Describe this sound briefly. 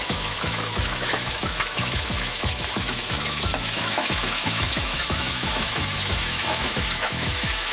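Shallots, garlic, green chillies and brinjal sizzling in hot oil in an aluminium pressure cooker, stirred with a metal spatula that scrapes against the pan.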